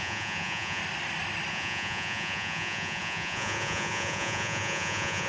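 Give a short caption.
Jet engines running on an aircraft flight line: a steady rush of noise with high whining tones. The pitch and level shift abruptly several times.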